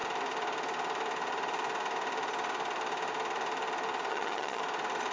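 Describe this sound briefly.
Film projector running steadily, an even mechanical whir from its motor and film transport, as heard on the sound of a silent home-movie film being played back.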